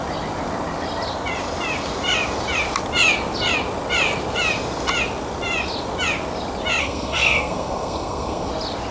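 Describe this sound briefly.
Blue jays calling.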